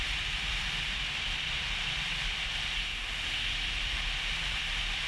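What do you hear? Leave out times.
Motorcycle at highway speed: a steady rush of wind over the engine's running.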